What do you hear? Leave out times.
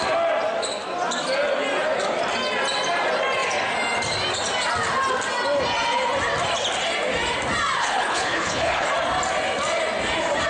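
A basketball dribbling and bouncing on a hardwood gym floor, with steady unintelligible crowd chatter and shouts echoing through the gymnasium.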